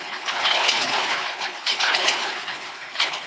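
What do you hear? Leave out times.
Hyundai hydraulic excavator at work: its engine runs under load while metal debris clanks, scrapes and crunches again and again, in uneven surges.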